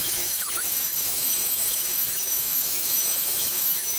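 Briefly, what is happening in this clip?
ShopBot CNC router's spindle running and cutting into MDF, a steady noisy sound with a high whine.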